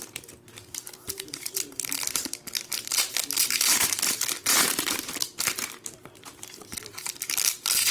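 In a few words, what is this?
foil wrapper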